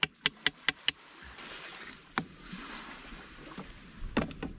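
A quick run of six sharp knocks, about five a second, as the hot coals in a driftwood fire pit are broken down by tapping on them, followed by a few scattered single knocks over a steady wash of surf.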